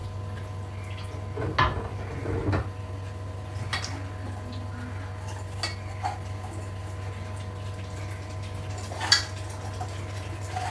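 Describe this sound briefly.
Cookware and metal utensils clinking and knocking against each other now and then.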